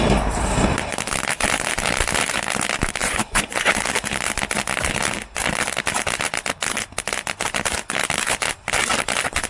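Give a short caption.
Triple ground-fountain firework burning.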